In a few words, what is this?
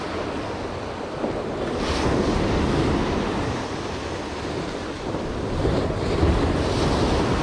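ocean waves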